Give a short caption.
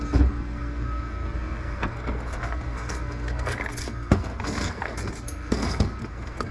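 Steel parts of a TH350 automatic transmission clinking and knocking as the intermediate clutch plates are worked out by hand. The sharp clinks come at irregular moments over a steady background hum.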